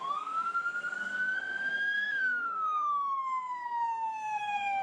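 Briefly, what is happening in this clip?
Fire truck siren winding up fast and falling slowly, repeated over and over.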